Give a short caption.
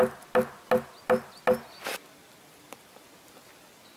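Wooden mallet striking a wood chisel, chopping tea-light recesses into a round of log.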